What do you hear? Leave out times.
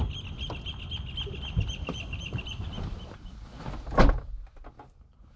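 Scattered clicks and knocks.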